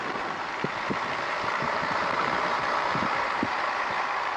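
Cessna 150's Continental O-200 four-cylinder engine and propeller running at low power while taxiing, heard from inside the cabin as a steady drone that swells slightly in the middle, with a few light knocks.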